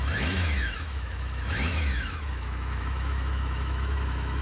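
2015 Triumph Sprint GT 1050's three-cylinder engine on its standard exhaust, blipped twice from idle. Each rev rises and falls within about a second, then the engine settles back to a steady idle.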